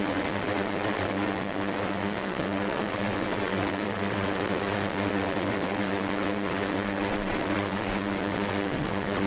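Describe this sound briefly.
A steady, unchanging machine hum: a low drone with a few evenly spaced pitches under an even hiss.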